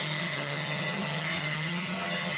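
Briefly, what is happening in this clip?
Gasoline chainsaw running under load, ripping lengthwise through a timber beam to cut a long plank.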